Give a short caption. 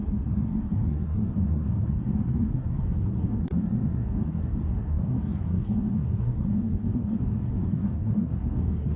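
Cabin sound of a BMW M550d xDrive on the move.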